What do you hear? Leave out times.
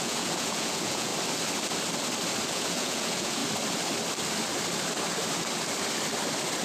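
Steady rain falling on a shallow stream and the leaves around it, mixed with the running water of the stream: an even hiss with no breaks.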